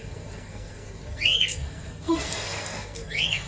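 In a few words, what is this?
squeak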